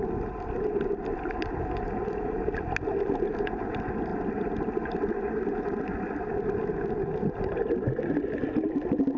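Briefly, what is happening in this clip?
Muffled underwater sound picked up by a submerged camera: a steady drone of several held tones over an uneven rumble of moving water.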